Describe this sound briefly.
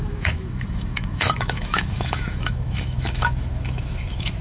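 Hatchet chopping and splitting dry firewood into kindling.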